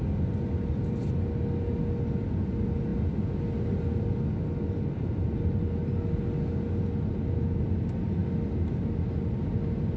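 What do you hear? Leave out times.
Airbus A319 cabin noise on approach with flaps extended: a steady roar of engines and airflow, with a constant hum running through it.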